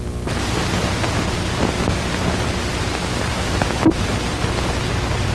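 Hiss and low hum of an old film soundtrack while the countdown leader runs. It grows a little louder just after the start, and two short pops come about two seconds apart, the second much louder.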